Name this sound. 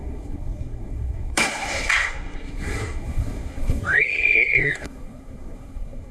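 rifle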